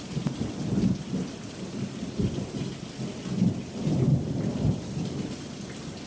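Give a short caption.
Thunderstorm: rain falling steadily with low, rolling thunder that swells and fades again and again.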